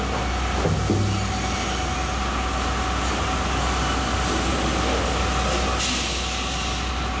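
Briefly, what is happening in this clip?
Sawmill board-handling conveyors running.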